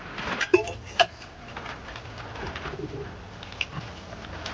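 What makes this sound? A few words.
grinding stone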